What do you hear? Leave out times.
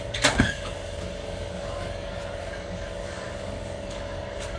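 Tyre repair work: scattered sharp knocks and clanks of tools on metal, with three short bursts of hissing air.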